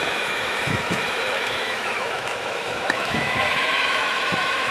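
Radio-controlled models' small electric motors whining steadily over outdoor background noise, with a few light knocks.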